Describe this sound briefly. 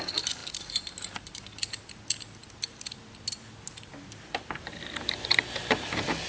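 Steel U-bolts and saddle clamps clinking and rattling as they are fitted onto the back of a gun grabber mount: an irregular scatter of small, sharp metallic clicks.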